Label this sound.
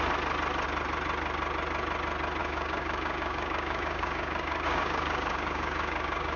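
toy motor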